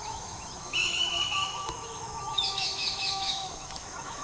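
Small birds chirping repeatedly in short high calls, busiest about halfway through, over a low steady background rumble.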